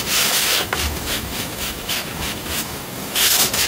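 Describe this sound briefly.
A crumpled, slightly moist paper towel rubbed over wet acrylic paint on paper, smearing the paint down.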